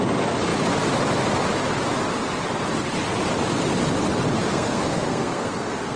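Ocean surf washing onto a rocky shore: a steady rush of breaking waves that swells and eases, fading out near the end.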